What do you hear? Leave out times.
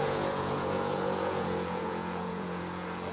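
Two drag-racing cars accelerating hard off the line at full throttle and pulling away down the strip.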